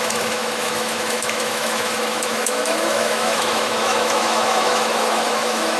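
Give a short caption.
Cloth rubbing and scrubbing over the metal housing and chain drive of an old belt sander, with scattered sharp clicks and knocks of parts being handled.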